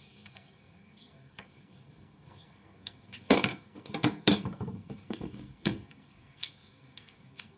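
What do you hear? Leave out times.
Screwdriver and metal airgun parts clicking and knocking as the gun is reassembled.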